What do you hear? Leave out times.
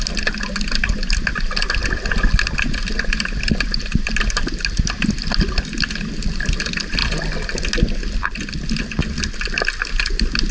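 Sound recorded underwater: a steady wash of water noise with a dense, irregular crackle of small clicks running throughout.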